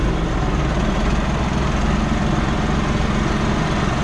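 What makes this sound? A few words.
tractor engine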